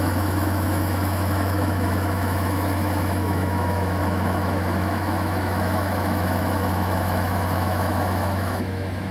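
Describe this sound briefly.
Mustang 2054 skid steer's diesel engine running steadily under load, with the hiss and grind of its hydraulic coatings-removal head working across wet concrete.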